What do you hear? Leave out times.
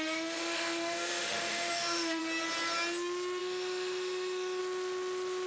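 Table-mounted plunge router running at high speed while a wooden board is fed past the bit to cut a groove; its whine sags and wavers slightly under the load of the cut.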